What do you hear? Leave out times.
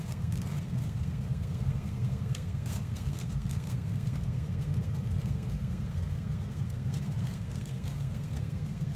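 Steady low rumble of kitchen machinery, with a few light rustles and taps as toast is set into paper-lined boxes.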